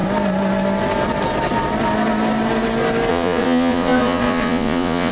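Peugeot 106 XSi rally car's engine heard from inside the cabin, running hard at speed on a stage. The revs dip briefly near the start, then climb slowly and steadily.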